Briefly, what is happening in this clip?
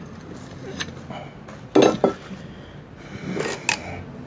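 Metal engine parts and hand tools clinking and clattering against the aluminium crankcase of a motorcycle engine during hand assembly, in scattered short bursts of knocks and clicks.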